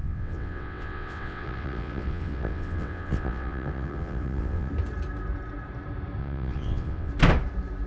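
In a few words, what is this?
drone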